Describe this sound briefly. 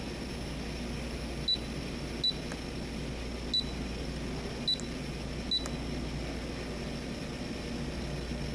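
GE Monogram stainless steel top-control dishwasher's touch panel beeping as its buttons are pressed one by one: about eleven short, high beeps at uneven intervals, over a steady low hum. Each beep acknowledges a button press as the controls are tested.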